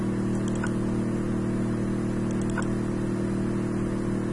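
Steady low electrical hum of background noise on the recording microphone, with faint mouse clicks about a second in and again near three seconds in.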